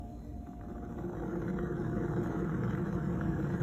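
Glass electric kettle boiling water: a steady rumble of water at the boil that grows gradually louder.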